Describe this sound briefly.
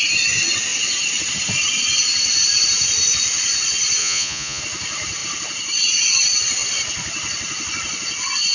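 Bandsaw cutting into a thick block of pallet wood: a steady high hiss and whine from the blade, with louder stretches and quieter dips as the load on the cut changes.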